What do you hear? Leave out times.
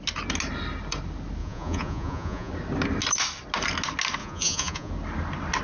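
Plastic and die-cast toy ambulances being handled, with many small clicks and taps.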